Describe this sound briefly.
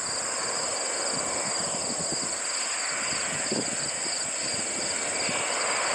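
A CRJ-700 regional jet's two turbofan engines, growing steadily louder as the jet comes closer.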